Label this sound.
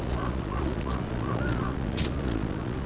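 bird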